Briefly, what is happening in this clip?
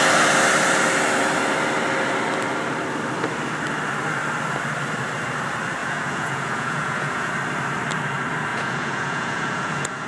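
John Deere 6430 tractor's four-cylinder diesel running steadily under heavy load, driving a PTO dynamometer through its power take-off, with the dyno's cooling fans blowing and a steady whine above the engine.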